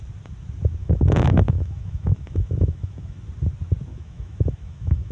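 Irregular low thumps and rumble from wind and handling on a handheld microphone carried while walking, with a louder rushing burst about a second in and scattered light clicks.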